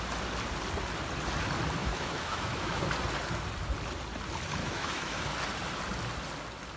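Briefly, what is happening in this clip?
Ambient wash of small waves on a calm sandy beach.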